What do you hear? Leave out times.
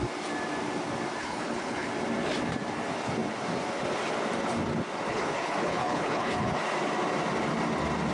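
Amtrak passenger train passing at speed.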